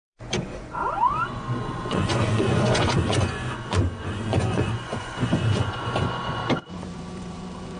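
Mechanical clicks, clunks and motor whirring of a VHS video player as a cassette loads and starts, with a short rising whine early on and one loud clunk about three and a half seconds in. Near the end it cuts abruptly to a steady low electrical hum.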